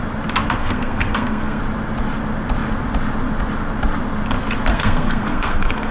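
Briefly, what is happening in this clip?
A few scattered computer keyboard clicks, irregularly spaced, over a steady low electrical hum.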